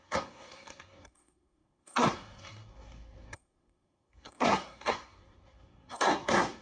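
Packing tape being pulled off a handheld tape gun and cut while sealing a bubble-wrapped parcel, with the bubble wrap crinkling under the hands. It comes as a series of short, loud bursts about every two to three seconds, the last two close together near the end.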